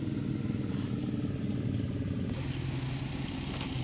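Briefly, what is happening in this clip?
An engine running steadily at an even speed throughout.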